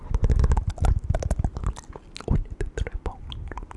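Close-miked ASMR trigger sounds: a dense run of sharp clicks and taps over muffled low thumps, busiest in the first half.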